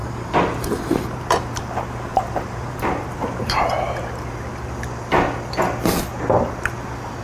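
Soft eating sounds from a mouthful of stew, then soju poured from a glass bottle into a small shot glass about three and a half seconds in, with scattered sharp clicks and clinks of glass and tableware.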